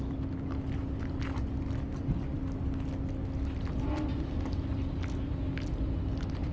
龍門漁港, Huxi Township - In the dock
In the dock, Tide
Zoom H2n MS +XY
21 October 2014, ~10:00